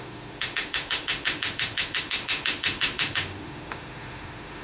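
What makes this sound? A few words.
paintbrush tapping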